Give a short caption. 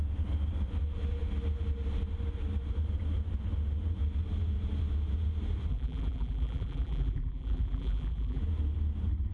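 CFM Shadow microlight's engine and propeller running steadily with heavy wind rumble on the wing-mounted camera.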